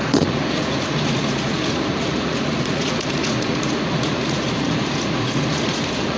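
Two sharp knocks close together at the start, then a steady hum with a hiss.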